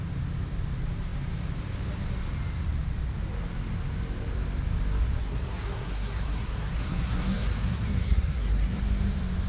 in the Park, Very hot weather, Traffic noise
22 June 2015, ~15:00